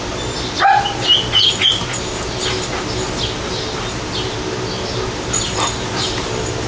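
German shepherds giving a few short, sharp barks and yips about a second into the clip, with fainter yips later.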